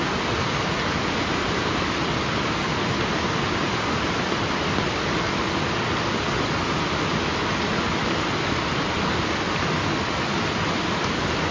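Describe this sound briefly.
Steady rushing water: an even hiss with no separate drops, knocks or voices.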